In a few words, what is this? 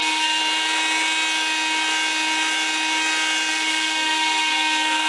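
detail sander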